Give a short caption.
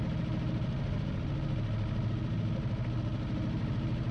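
212cc Predator single-cylinder four-stroke engine driving a Mudskipper longtail mud motor, running steadily under way as it pushes the canoe through the water.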